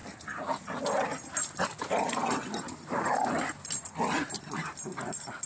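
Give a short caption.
Several dogs play-fighting and barking.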